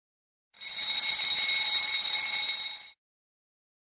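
Countdown timer's alarm ringing once for about two and a half seconds as the timer reaches zero, signalling that time is up. It starts and cuts off suddenly, a steady high ring.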